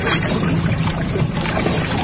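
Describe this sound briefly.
Canoe being paddled: the paddle splashing in the water and knocking lightly against the hull, with water lapping against the boat.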